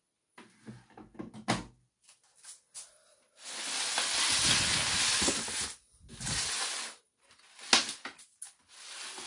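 Laundry handling at a front-loading washing machine: clicks and knocks from the plastic detergent drawer, then several stretches of rustling as clothes are handled over a plastic laundry basket, with a sharp click about two-thirds through.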